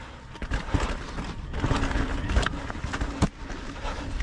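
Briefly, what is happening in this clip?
Full-suspension mountain bike ridden down a rough dirt trail.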